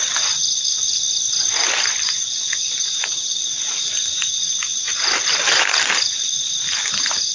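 Night chorus of crickets and other insects, a steady high-pitched trill, with a few rustling footsteps through undergrowth; the loudest rustle comes about five and a half seconds in.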